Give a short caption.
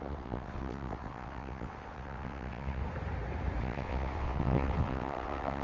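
Wind buffeting the phone's microphone.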